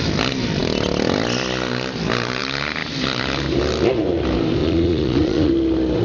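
Stunt quad bike engine revving up and down, then holding a steady high note from about three and a half seconds in.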